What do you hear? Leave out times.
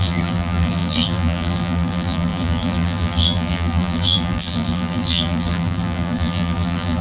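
Budgerigars in a nest box chirping: a rapid scatter of short, high cheeps that thickens into busier bursts now and then, over a steady low hum.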